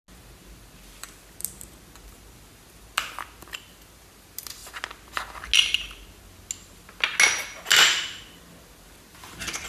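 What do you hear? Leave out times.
Small plastic lip balm pots being handled: several sharp plastic clicks and taps as the lids are opened and handled.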